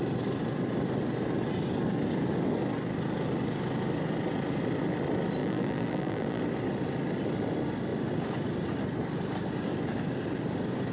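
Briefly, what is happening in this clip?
Small motorbike running steadily while riding on a rough dirt road, its engine mixed with a loud, even rush of wind and road noise.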